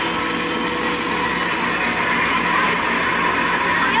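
Monster truck engine running with a steady whine, heard from across an arena and played back through a computer's speakers.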